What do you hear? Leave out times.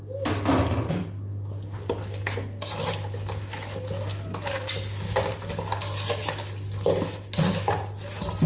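Metal knife blade clinking and scraping against a stainless steel mixing bowl as seasoned turkey necks are stirred and tossed, in many irregular clatters.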